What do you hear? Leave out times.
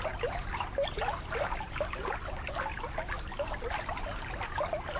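Water lapping and trickling at the shoreline: a constant patter of small splashes and gurgles.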